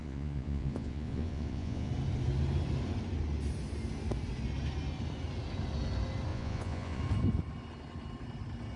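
Alexander Dennis Enviro400 MMC Smart Hybrid double-decker bus running at low speed as it makes a U-turn and passes close by, its engine a steady low rumble. A short hiss of air comes about three and a half seconds in, and a low thump near seven and a half seconds in.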